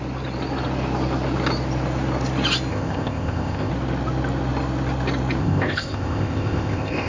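Diesel engine of a Yanmar compact crawler excavator running steadily at constant speed, with a few short knocks over it.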